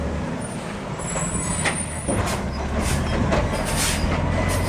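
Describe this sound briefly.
Compressed-natural-gas automated side-loader garbage truck working a collection: its engine running and revving up and down, air brakes hissing, and repeated knocks and clatters as the mechanical arm lifts a recycling bin and tips it into the hopper.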